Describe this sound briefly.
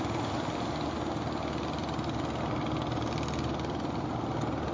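Engines of wooden fishing boats running steadily as the boats motor in through the surf, a continuous engine drone.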